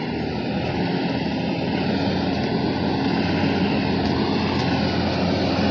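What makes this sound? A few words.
vehicle engine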